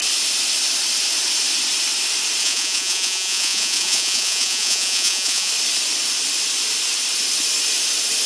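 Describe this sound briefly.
Waterfall: the steady rush and hiss of falling water, heard from close to the fall.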